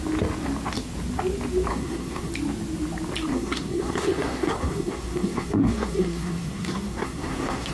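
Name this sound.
chewing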